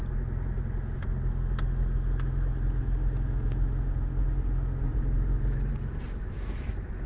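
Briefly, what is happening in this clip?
Car engine and road noise heard from inside the cabin while driving.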